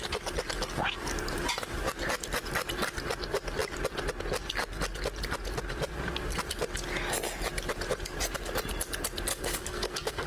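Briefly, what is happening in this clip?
Close-miked eating of crab and shrimp: a continuous rapid stream of chewing and shell-cracking clicks, over a steady low hum.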